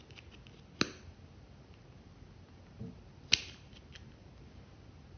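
Two sharp plastic clicks about two and a half seconds apart, made by the cap of a small plastic Hello Kitty tube being worked by hand, with a few lighter ticks of handling between them.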